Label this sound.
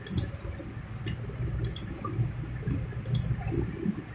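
computer mouse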